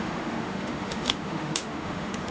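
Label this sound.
hair trimmer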